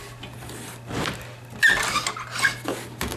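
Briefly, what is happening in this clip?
Carpet power stretcher being worked along the wall.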